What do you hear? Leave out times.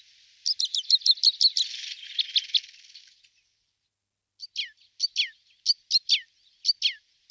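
Small songbirds chirping: quick series of short, high chirps and trills over a faint hiss, in several separate stretches that start and stop abruptly with brief silences between them.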